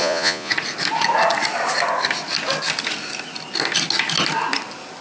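Hand-held can opener cutting around the lid of a tin of sweetcorn: a run of irregular clicks as the blade works through the metal.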